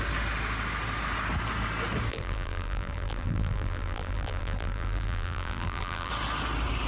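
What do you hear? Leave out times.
A Duramax diesel pickup engine idling steadily, with a few sharp clicks and knocks over it.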